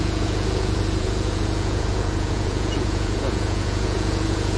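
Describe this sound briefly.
A vehicle engine idling with a steady low drone, with a few sharp metallic clinks from tools at a truck's dismantled front wheel hub and brake caliper.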